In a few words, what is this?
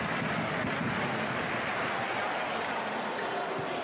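crowd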